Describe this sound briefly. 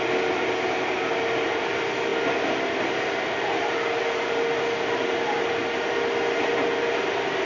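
Running noise of an Odakyu 30000 series EXE Romancecar electric train with IGBT VVVF inverter control, heard from the vestibule deck: a steady rumble of the train under way.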